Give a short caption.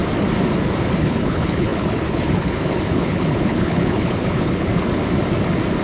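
Waterfall: a steady, dense rush of falling water, unchanging throughout.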